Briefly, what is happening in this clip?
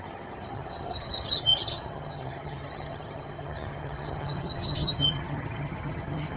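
Male double-collared seedeater (coleiro) singing.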